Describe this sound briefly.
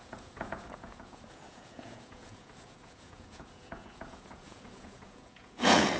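A whiteboard being wiped clean, with faint uneven rubbing strokes and small scrapes.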